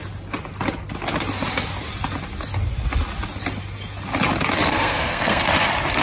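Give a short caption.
White granules poured from a plastic bag onto potting soil in a plastic barrel planter, with the bag rustling.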